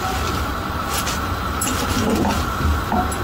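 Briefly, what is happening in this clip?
Chopped wet mustard greens and spinach being pressed and turned with a silicone spatula in a pot: faint, soft squishing and rustling with a few light taps.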